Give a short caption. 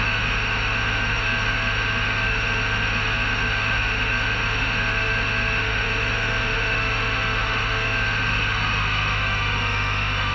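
BMW R1200 GS Adventure's boxer-twin engine running steadily.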